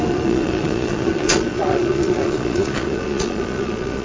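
Steady hum of the space station's cabin ventilation fans and equipment, with a few faint steady tones over it. A single sharp click comes about one and a half seconds in.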